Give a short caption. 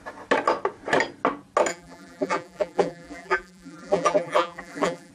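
Hand tool clicking, tapping and clinking against the metal fittings of an oil burner's fuel lines as they are tightened: short, irregular knocks.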